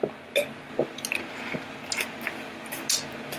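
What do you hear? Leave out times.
A person drinking water: faint swallowing and mouth sounds with scattered small clicks and knocks as the cup is handled.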